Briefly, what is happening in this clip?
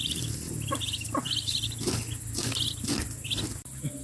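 Ducklings peeping in a woven bamboo basket: many short, high peeps overlapping, with rustling and light knocks as they shuffle against the basket.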